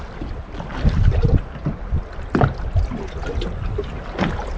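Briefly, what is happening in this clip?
Small waves slapping and knocking against the hull of a bass boat, with wind on the microphone: irregular low thumps over a steady rush.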